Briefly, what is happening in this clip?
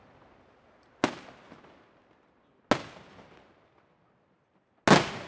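Aerial firework shells bursting as a series of sharp bangs, each trailing off in a long echoing decay.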